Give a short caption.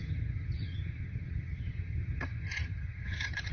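Scattered small snaps and clicks of a fire starter stick being broken by hand into toothpick-sized slivers, over a low steady rumble.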